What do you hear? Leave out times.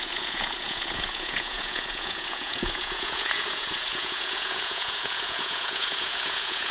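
Effervescent medicine tablet fizzing in a glass of water.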